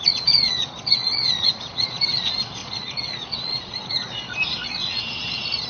Killdear and Red-winged Blackbirds chirping
Killdears and Red-winged Blackbirds sing and chirp / chatter on the early spring evening. City noise in BG.
ambiance, bird, birds, birdsong, chirping, field-recording, nature, singing, songs